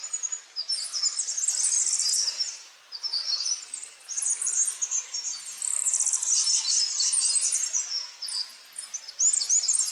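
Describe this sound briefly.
Natural forest ambience.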